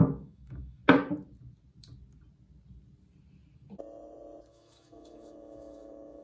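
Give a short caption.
Workbench handling noises.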